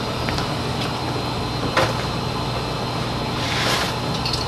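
Anova Precision Cooker sous vide circulator running in a pot of water: a steady low motor hum with water churning, plus a faint click and a few light knocks near the end.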